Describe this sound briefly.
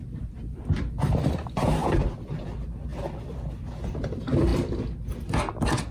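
Rustling and soft knocks of a backpack being handled while a charger is packed into it, in several short bursts.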